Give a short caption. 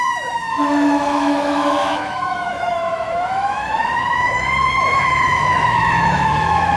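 Seagrave tower ladder fire truck responding with sirens.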